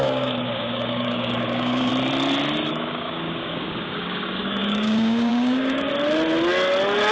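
Lamborghini supercar's engine running, holding a fairly even pitch at first and then rising steadily in pitch over the last few seconds as it accelerates.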